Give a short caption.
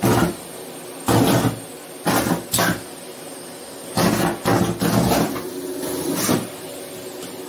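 Vacuum cleaner running with a steady hum, its bare hose end sucking up latex gloves; about ten sudden loud rustling surges come at uneven intervals as gloves are pulled into the hose.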